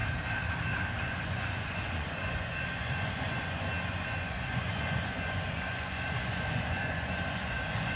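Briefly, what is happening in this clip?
Intermodal freight train passing over a grade crossing, heard from inside a car.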